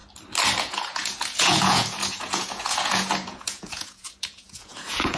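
Pokémon trading cards and a foil booster-pack wrapper being handled: several short rustles and card-on-card flicks, with a few sharp clicks near the end.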